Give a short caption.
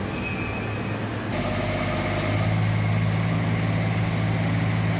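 Diesel engine of a Liebherr R 964B hydraulic excavator running steadily as it works.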